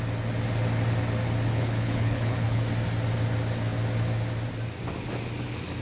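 Motorboat engine running at speed, a steady low drone over the hiss of rushing water and wind; the sound eases slightly and changes about four and a half seconds in.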